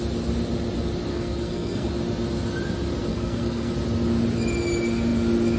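Hydraulic scrap metal baler running, a steady mechanical hum from its hydraulic power unit. About two-thirds of the way in, the hum grows louder and short high squeals join it.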